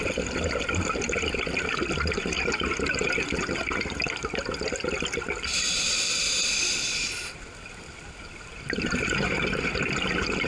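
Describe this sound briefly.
Scuba diver breathing through a regulator underwater.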